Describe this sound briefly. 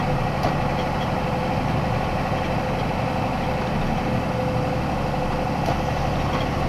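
Box truck driving at about 32 mph, heard from inside the cab: a steady mix of engine and road noise, with a few faint ticks.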